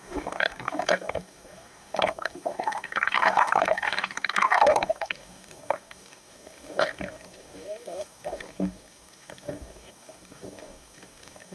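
Muffled gurgling and bubbling of water around a submerged camera, in irregular bursts that are busiest in the first half and thin out later.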